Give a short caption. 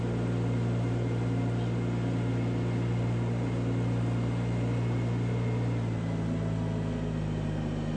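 Compact loader's engine running steadily as it drives down a barn alley pushing a manure scraper blade.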